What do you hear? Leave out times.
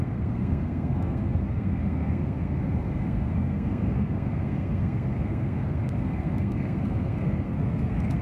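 Cabin noise inside an N700-series Shinkansen car running at high speed: a steady low rumble.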